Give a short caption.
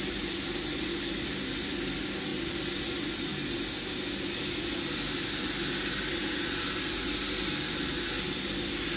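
Belt grinder running with a steady hiss and low hum as steel is ground on it, throwing sparks.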